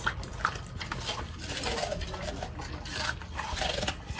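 Two Labrador retrievers and a person chewing and slurping watermelon: many small wet smacks and clicks.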